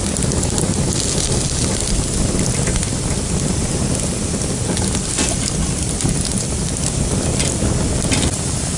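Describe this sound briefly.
Fire burning in a fireplace: frequent crackles and sharp pops over a steady low rumble of the flames.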